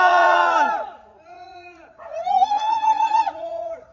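Men giving long, held shouts: a loud cry at the start that drops in pitch as it ends, and a second, wavering cry a couple of seconds later.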